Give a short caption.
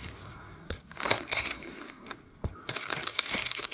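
Table knife sawing through the crisp, pan-toasted bread of a grilled cheese sandwich: crunching, crackling strokes in irregular runs with short pauses between them.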